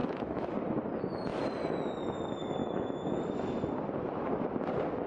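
Many fireworks going off at once across a city, a dense, continuous crackle of distant bangs and pops from rockets, firecrackers and batteries. About a second in, a whistling firework gives a falling whistle that lasts a few seconds.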